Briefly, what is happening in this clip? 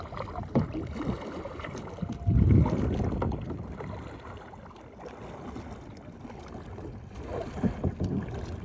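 Kayak paddles dipping and splashing in lake water, in irregular strokes.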